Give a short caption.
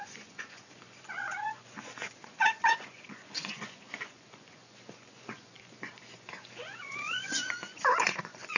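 Young kittens giving short, high, thin mews now and then as they play, with rustling and scratching between the calls and a few sharp clicks.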